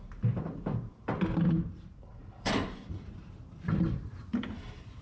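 Knocks and clunks of a composite LS1 intake manifold with its throttle body being handled and set onto the engine: a string of separate thuds, the loudest about one and two and a half seconds in.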